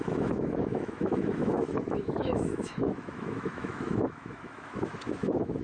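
Wind buffeting the microphone in irregular gusts.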